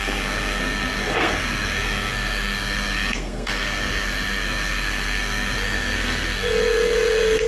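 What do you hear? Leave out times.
Steady electrical mains hum with a high whine of several steady tones over it, cutting out briefly several times.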